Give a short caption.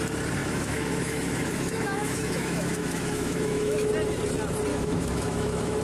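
Tractor engine running steadily while pulling a trailer.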